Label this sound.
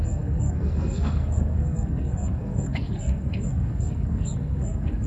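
warning siren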